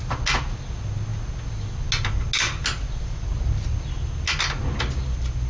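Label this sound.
bicycle brake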